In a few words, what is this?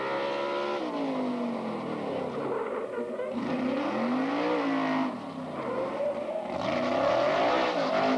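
racing engine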